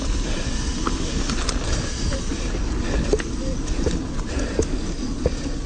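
Mountain bike riding along a dirt singletrack: a steady low rumble of tyres on the trail and wind on the microphone, with scattered light clicks and rattles from the bike.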